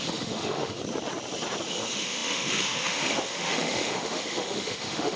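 Wind buffeting the microphone and heavy rain hiss, a steady, dense rush, with an ATR 72-600 twin turboprop's engines passing low on landing approach beneath it.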